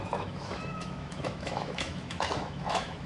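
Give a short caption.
Metal kitchen tongs clicking and tapping against an aluminium pan and prawn shells as cooked tiger prawns are lifted out onto a plate. The sharp taps come at an uneven pace over a low steady hum.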